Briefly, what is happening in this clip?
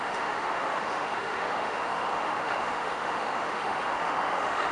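Steady outdoor background hiss with a faint constant high whine, and scattered faint, short high chirps of small birds.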